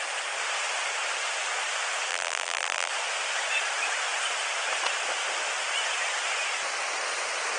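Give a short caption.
Rushing whitewater of a river's standing wave: a steady, dense hiss of churning water.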